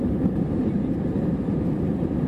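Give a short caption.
Steady cabin noise inside an Airbus A320 taxiing on the ground: the jet engines running at low power with a deep, even hum and faint steady whining tones above it.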